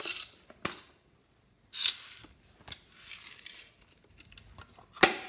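Small plastic container handled and shaken, its sprinkles rattling inside and spilling out, in several short bursts with sharp plastic clicks between; the loudest click comes near the end.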